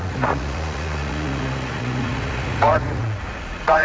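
A 1993 Ford Aerostar's V6 engine idling, a steady low hum that stops shortly before the end, with brief fragments of a man's voice over it.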